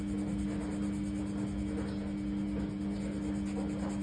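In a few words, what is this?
colored pencil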